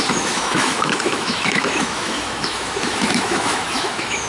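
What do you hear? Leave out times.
Light clicks and rustling from hands handling carp rig tackle while a rig is being tied, scattered unevenly. Short falling bird calls sound a few times in the background.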